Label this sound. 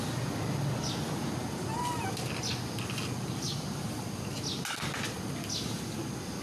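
animal call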